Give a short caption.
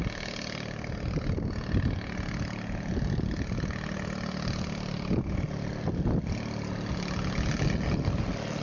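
Legal Eagle ultralight's half-VW engine running steadily as the plane lands and rolls along the runway.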